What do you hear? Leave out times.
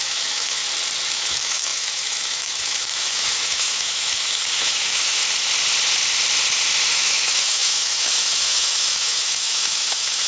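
Pork belly slices sizzling in a hot nonstick frying pan.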